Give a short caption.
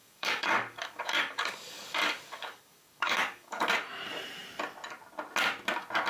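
Cast metal puzzle pieces of a Hanayama Cast Marble clicking and scraping against each other as they are turned and slid in the hands.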